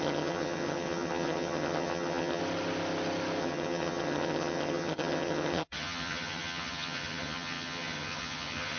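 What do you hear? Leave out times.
Airboat engine and propeller running steadily at high power, blasting wind of around 85–90 mph.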